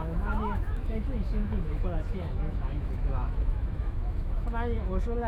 walking in the park, Binaural recording, Zoom H6+ Soundman OKM II
Shanghai, China, 23 November, 16:45